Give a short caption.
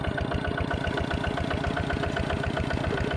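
Single-cylinder diesel engine of a two-wheel walk-behind tractor running steadily with a rapid, even chugging as it pulls a plow through the soil.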